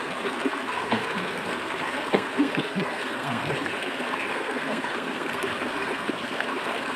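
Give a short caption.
River water rushing and gurgling steadily.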